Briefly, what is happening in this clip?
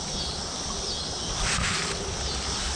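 A cast with a fishing rod.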